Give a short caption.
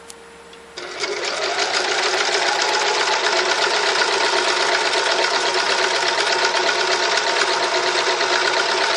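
Sewing machine stitching a straight row through a single layer of fabric, running with a fast, even rhythm.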